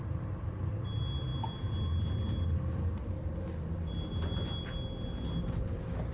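Kone Ecospace traction elevator car travelling, heard from inside the cab: a steady low rumble with a faint steady hum.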